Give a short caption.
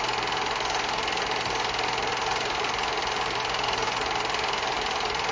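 Steady mechanical whirring and clatter of a running film projector, with an even electrical hum underneath.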